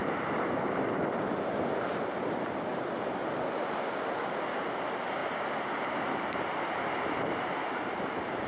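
Airbus A380's four jet engines at takeoff thrust on the takeoff roll, a steady rushing noise, mixed with strong wind buffeting the microphone.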